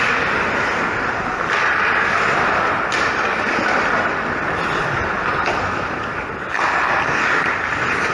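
Ice hockey play: a steady scrape of skates on ice, broken by several sharp clacks of sticks and puck, the loudest about six and a half seconds in.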